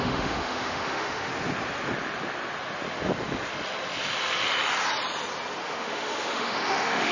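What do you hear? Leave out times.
Road traffic passing over a bridge: cars, a pickup truck and motorbikes go by one after another in a steady hiss of tyres and engines.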